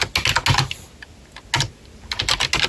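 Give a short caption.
Typing on a full-size computer keyboard.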